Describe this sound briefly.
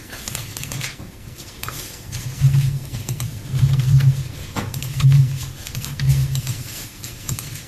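Scattered quiet clicks of a computer mouse and keyboard keys as a list is randomized.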